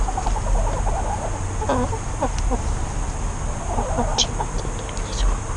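Backyard hens clucking softly in a run of short, quick notes, with a single sharp click about four seconds in.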